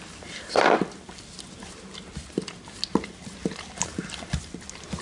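Close handling noise as a dog's cut paw is wiped with a gauze pad: one loud, brief rustle about a second in, then scattered soft clicks and taps.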